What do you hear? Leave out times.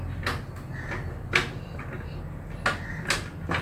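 Stainless steel pressure cooker lid being fitted and twisted shut by hand: about ten irregular metal clicks and scrapes over a steady low hum.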